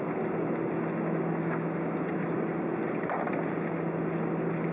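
Steady cabin noise inside an Airbus A320 taxiing slowly to the gate: the idling engines and cabin air running with a low steady hum. One sharp knock about three seconds in.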